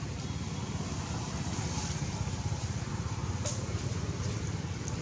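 Steady low rumbling background noise with a faint hiss and a few light ticks.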